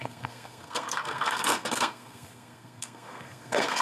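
Loose LEGO plastic pieces clattering and rattling in a plastic bin after the build is smashed, in scattered clicks with a sharp plastic knock near the end.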